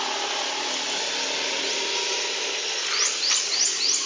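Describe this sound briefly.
Outdoor ambience.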